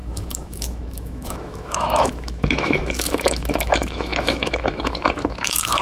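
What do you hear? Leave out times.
Close-miked chewing and crunching of food: wet mouth clicks and crisp bites, as crispy fried pork (guobaorou) and saucy jajang are eaten.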